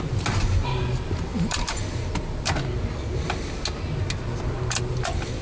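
Scattered light clicks and key rattle as a key is inserted and turned in a Jeep Grand Cherokee's ignition key module, with no starter or engine sound: the no-crank fault that the mechanic puts down to a key module that does not recognise the key.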